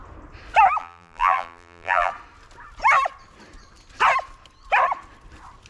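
A dog barking six times in a row, sharp loud barks spaced a little under a second apart.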